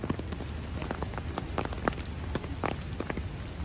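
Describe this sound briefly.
Rain falling and dripping.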